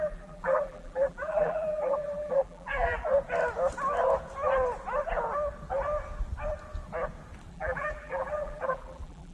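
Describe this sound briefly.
A pack of hunting dogs baying and howling in long, overlapping cries as they run a rabbit through the brush.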